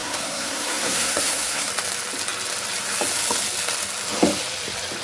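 Yogurt-marinated chicken pieces sizzling in hot oil with garlic in a pan, with a spatula stirring and knocking against the pan a few times.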